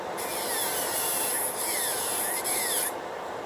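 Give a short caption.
Electric nail drill with a sanding bit filing down a fingernail: a high rasping hiss with a motor whine that wavers in pitch as the pressure changes. It breaks off briefly several times as the bit leaves the nail. Underneath runs the steady rush of the dust collector's fan.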